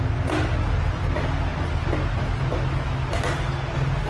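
Light clicks and taps of a knife and fruit pieces against plastic dishes as fruit is cut up: two sharper clicks about three seconds apart and a few softer ticks between, over a steady low hum.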